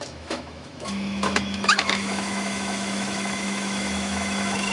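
Metal lathe switched on about a second in, then running with a steady hum. A few sharp metal knocks sound just after it starts.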